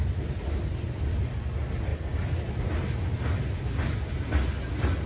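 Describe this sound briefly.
Freight cars rolling past close by: a steady low rumble of wheels on rail.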